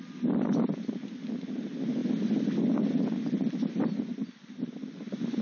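Steady rushing noise with scattered faint clicks, heard over a two-way radio channel between calls.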